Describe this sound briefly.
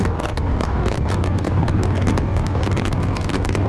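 Harley-Davidson Shovelhead air-cooled V-twin running at a steady road speed while riding, mixed with wind buffeting on the microphone.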